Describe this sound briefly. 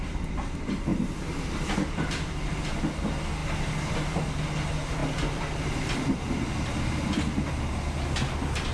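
Passenger train running along the track, heard from inside a carriage: a steady low rumble of wheels and running gear, with occasional sharp clicks from the wheels on the rails.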